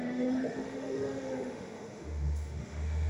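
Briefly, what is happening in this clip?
A truck approaching along the street.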